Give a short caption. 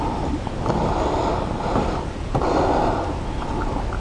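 A person breathing hard through the nose close to the microphone.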